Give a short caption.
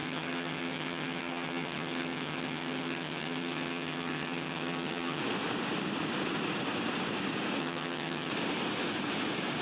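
Waterfall and rapids rushing: a loud, steady, unbroken noise of churning white water.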